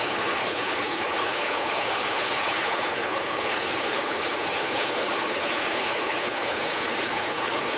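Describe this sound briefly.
AV-8B Harrier jump jet hovering on its Rolls-Royce Pegasus vectored-thrust turbofan: a loud, steady jet roar with several steady whining tones running through it.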